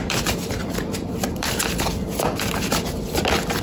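A deck of oracle cards being shuffled by hand: a quiet run of irregular card flicks and slaps.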